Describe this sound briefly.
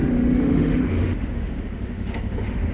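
Yamaha Ténéré 700's 689 cc parallel-twin engine running on the move, its pitch climbing and falling several times as the throttle is opened and eased off.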